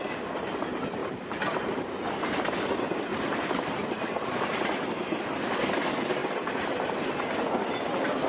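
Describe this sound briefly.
Canadian Pacific double-stack intermodal freight cars rolling past close by: a steady, loud rush of steel wheels on rail, with repeated clacks over the rail joints.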